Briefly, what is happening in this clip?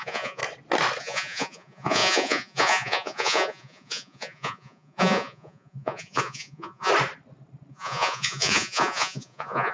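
Plastic wrapping and a foil card-pack wrapper crinkling and tearing in irregular rustling bursts as a sealed box of hockey trading cards is unwrapped and opened.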